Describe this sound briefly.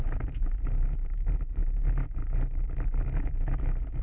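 Subaru boxer engine running hard, heard from inside the cabin, over a constant heavy low rumble, with dense knocking and rattling as the car bounces over a rough snow track.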